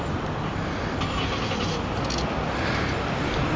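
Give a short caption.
Street traffic noise with a car engine running nearby.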